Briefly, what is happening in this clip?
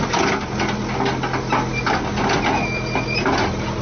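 LiuGong backhoe loader's diesel engine running steadily while the rear backhoe arm digs.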